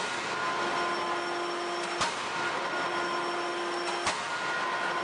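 A 10-ton electro-hydraulic closed-die forging hammer strikes a red-hot flange forging in the die: three heavy blows about two seconds apart. Between the blows a steady machine hum runs, breaking off briefly at each blow.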